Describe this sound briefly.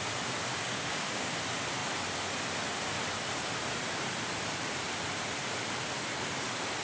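Large waterfall: a steady, even rush of falling water with a strong hiss.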